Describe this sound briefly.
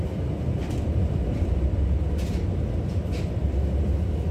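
LVS-86K tram running between stops, heard from inside the car: a steady low rumble from the running gear on the rails, with scattered clicks and rattles throughout.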